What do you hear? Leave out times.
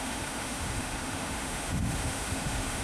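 A vehicle engine idling steadily: an even hum under uneven low rumbling.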